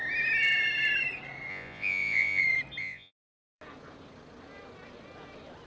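Several whistles blown by protesters in a crowd: loud, shrill, overlapping blasts, one of them trilling, over crowd noise. They cut off suddenly a little over three seconds in, and after a short gap there is quieter crowd hubbub.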